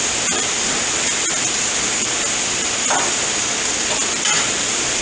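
Sausage, peppers and potatoes sizzling steadily on a gas flat-top griddle, with two brief knocks about two and a half and four seconds in.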